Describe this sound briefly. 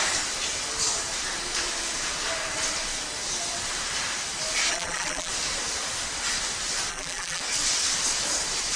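Steady hiss from an open lectern microphone with no one speaking, with a few faint brief rustles.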